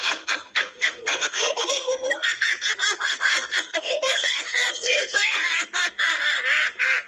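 A woman laughing without pause in quick, rhythmic bursts of about five a second; the laughter cuts off suddenly near the end.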